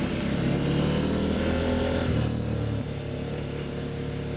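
CFMOTO 800MT Explore's 799 cc parallel-twin engine running under way at steady revs. About halfway through, its note shifts and becomes a little quieter.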